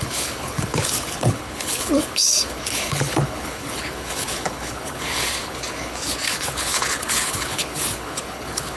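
Light handling of a paperback photo book: a few soft taps and paper rustles in the first few seconds as the cover is lifted and the book opened, then near quiet.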